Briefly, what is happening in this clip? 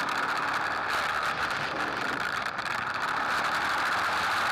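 Motorcycle engine heard from onboard while riding at speed on a track, its revs rising and falling, under a loud steady rush of wind noise.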